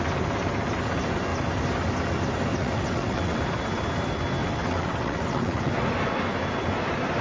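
Mi-24 attack helicopters in low flight: a steady rush of rotor and turbine noise that cuts off abruptly at the end.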